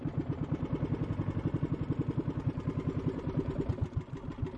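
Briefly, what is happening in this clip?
Small inboard engine of a motorized outrigger boat (bangka) running steadily under way, a rapid even chugging.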